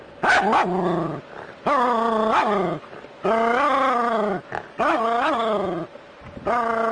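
A small terrier gives a run of drawn-out yelping barks at a snake in the water: about five long calls, each roughly a second long, with short pauses between them.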